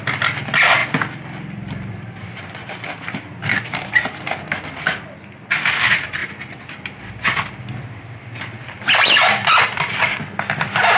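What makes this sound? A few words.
styrofoam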